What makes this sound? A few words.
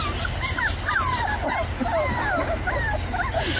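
puppy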